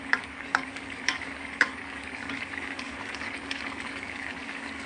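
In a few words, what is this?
frying pan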